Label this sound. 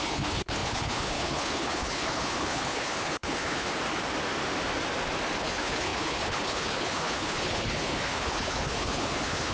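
waterfall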